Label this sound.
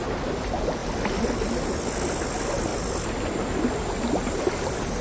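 crickets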